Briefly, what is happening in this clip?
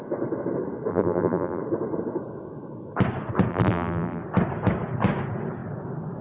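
A steady rumble.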